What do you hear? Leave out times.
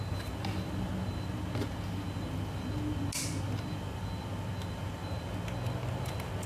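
Light clicks and taps of the plastic parts of an opened Logitech M170 wireless mouse being handled on a tabletop.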